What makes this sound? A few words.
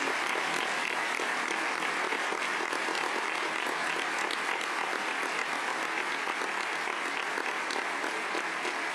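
crowd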